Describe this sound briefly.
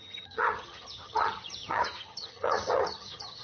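A run of animal calls. First, three drawn-out meows from cats that are tussling.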